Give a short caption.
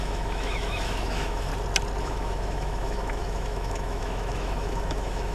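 Steady low hum with faint steady tones over an even hiss, the running sound of a boat sitting on calm water, with a few faint clicks.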